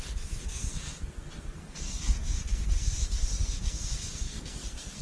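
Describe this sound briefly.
A cloth pad rubbed back and forth over the bare maple top of a guitar body, wiping on dye: a soft scrubbing hiss that swells and fades with the strokes.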